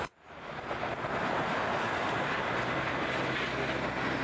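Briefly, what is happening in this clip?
Jet airliners taking off at high thrust.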